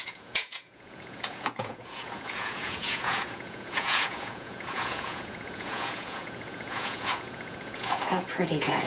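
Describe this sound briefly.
Stiff plastic deco mesh rustling and crinkling as it is handled, scrunched and fluffed on a wire wreath form.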